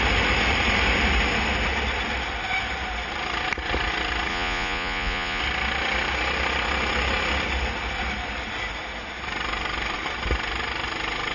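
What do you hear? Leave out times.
Racing kart's engine running at speed on track, its note rising and falling through the corners, under heavy wind noise on the onboard microphone.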